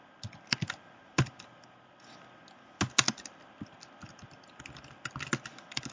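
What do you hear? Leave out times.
Typing on a computer keyboard: sharp keystrokes in short, irregular bursts with pauses between them.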